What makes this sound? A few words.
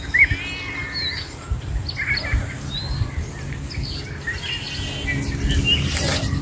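birds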